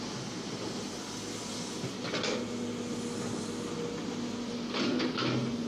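Hitachi crawler excavator's diesel engine running steadily while its bucket digs soil. There are sharp clanks and scrapes of the bucket about two seconds in and twice more near the end.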